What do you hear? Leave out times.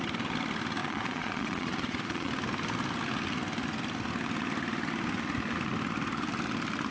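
Waves breaking on the shore, with the steady drone of a wooden fishing boat's engine running as it crosses the surf. A few sharp knocks sound a few times.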